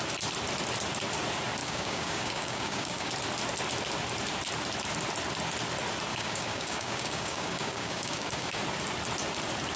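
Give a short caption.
Steady rain falling on plant leaves: an even hiss with many separate drops ticking on the leaves.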